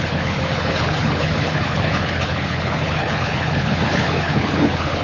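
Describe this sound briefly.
Tractor engine running under way, heard from inside the cab, with a couple of clunks from the cab and the towed livestock trailer.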